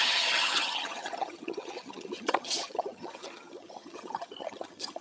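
Scuba diver's exhaled air bubbling up and breaking at the surface of open water in an ice hole as the diver submerges. A brief hiss opens it, then many small gurgling pops go on at a lower level.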